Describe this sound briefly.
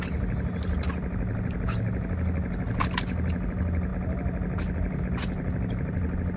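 Steady low hum of a running motor, under scattered light clicks and ticks as a handline is worked in a small wooden outrigger boat.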